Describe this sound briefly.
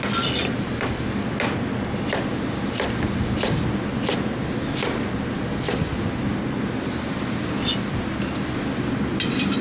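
Chef's knife cutting rutabaga into sticks on a cutting board.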